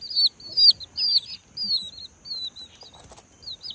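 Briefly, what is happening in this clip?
Domestic chicks peeping.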